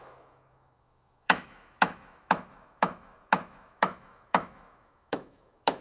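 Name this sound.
hammer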